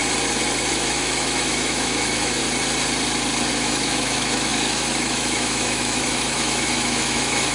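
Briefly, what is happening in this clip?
Woodland Mills portable band sawmill's small gasoline engine running steadily.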